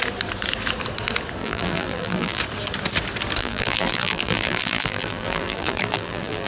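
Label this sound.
plastic bag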